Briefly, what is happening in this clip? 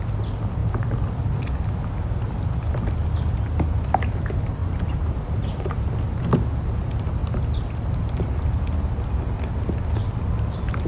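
Ducklings feeding: scattered small clicks and taps of bills pecking at feed, the plastic waterer and the wood-shavings bedding, with a few sharper clicks. A steady low hum sits underneath.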